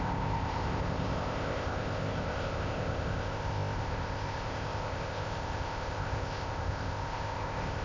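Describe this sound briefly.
A boat's outboard motor throttling up.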